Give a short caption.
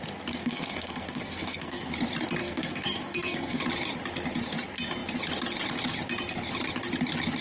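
Wire balloon whisk beating a thin egg-and-flour batter in a stainless steel bowl: a rapid, steady clatter of the wires against the metal sides.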